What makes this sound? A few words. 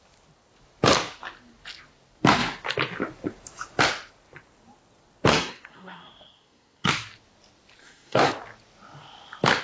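cracks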